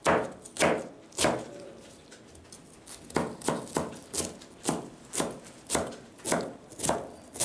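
Chef's knife chopping cabbage on a plastic cutting board: a few sharp chops, a pause of about two seconds, then a steady run of chops about two a second.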